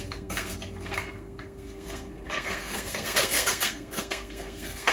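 A letter opener slitting open a paper envelope: faint scratchy paper rustling and crackling, busier a little past the middle, with a sharp click near the end.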